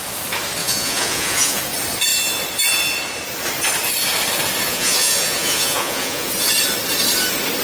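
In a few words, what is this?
train horn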